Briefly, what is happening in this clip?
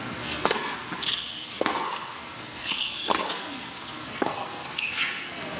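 Tennis rally on a hard court.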